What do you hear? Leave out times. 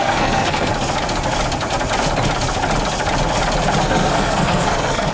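A 1992 Kenworth W900's 425 hp Caterpillar diesel engine idling steadily, still cold, shortly after a cold start.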